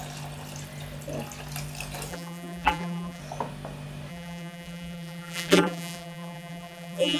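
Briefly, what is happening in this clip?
Water poured from a bowl into a saucepan of meat stew.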